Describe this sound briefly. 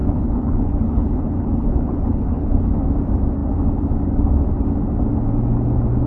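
Steady road noise inside a vehicle cruising at highway speed: tyre rumble and engine hum with a constant drone.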